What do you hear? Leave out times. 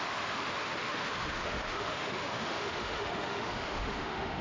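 Steady rush of a mountain stream's water flowing over rocks, an even hiss with no pauses.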